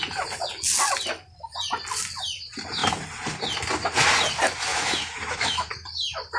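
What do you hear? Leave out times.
A flock of hens and roosters clucking irregularly as they crowd to feed on scattered grain, with bursts of wing flapping among them.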